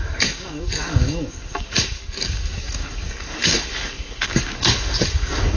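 Curved brush-cutting knife slashing through weeds and brush: about five sharp swishing chops, irregularly spaced a second or so apart.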